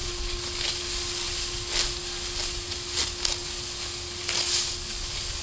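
Dry wheat stalks rustling and crackling as they are gathered and cut by hand, with a crisp swish roughly every second, over a faint steady hum.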